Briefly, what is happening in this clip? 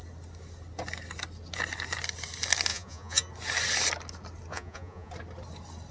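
Scattered metallic clinks and knocks with rustling, as a strut tower brace and its hardware are handled and fitted.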